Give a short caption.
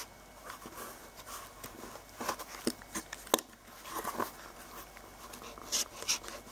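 Craft knife blade scraping and cutting along the seam of a BMW remote key's plastic shell.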